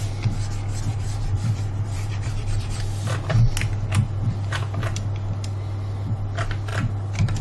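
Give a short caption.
Irregular clicks of a computer keyboard and mouse being worked, over a steady low electrical hum.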